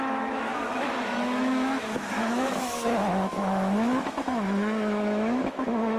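A Group B rally car's engine running flat out. Its note is held high and dips briefly several times before climbing back, as the driver shifts or lifts. There is a short burst of hiss about two and a half seconds in.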